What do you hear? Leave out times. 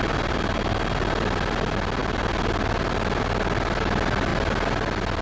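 Tour helicopter in steady cruise flight heard from inside the cabin: a loud, even rush of engine, rotor and transmission noise, with faint steady whining tones over it.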